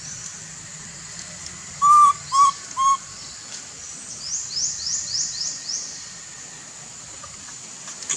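Animal calls: three short, clear whistled notes, the loudest sounds here, then a quick run of six high falling chirps, over a faint steady high-pitched background.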